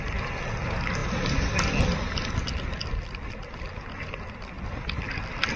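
Wind and rushing sea water as a sailboat's bow drives through rough waves, with spray breaking over the foredeck; the noise swells near the end as a wave breaks at the bow.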